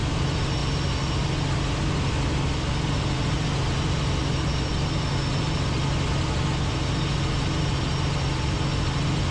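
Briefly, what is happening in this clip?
Helicopter's engine and rotor running with a steady, unbroken drone and a strong low hum.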